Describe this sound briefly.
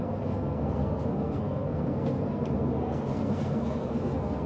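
Bombardier Variotram tram running along street track, heard from inside the car: a steady rumble of the running gear.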